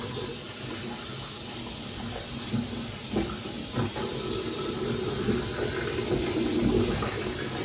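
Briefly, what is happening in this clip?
Bathroom sink tap running steadily.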